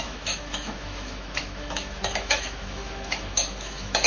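Metal spoon and cutlery clinking and knocking against dishes and pans: about ten sharp, irregular clinks, over a low steady hum.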